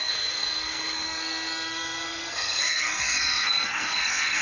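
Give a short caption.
Electric inflation pump running in deflate mode, sucking the air out of an inflatable kayak: a steady motor hum that holds its pitch. The sound turns noisier.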